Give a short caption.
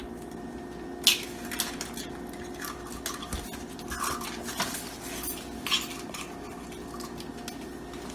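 Zip-top plastic bag crinkling and rustling as it is held open and handled while eggs are broken into it, with scattered light clicks and crackles over a faint steady hum.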